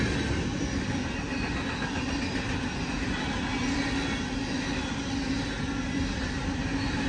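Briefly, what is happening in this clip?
Empty coal cars of a freight train rolling past.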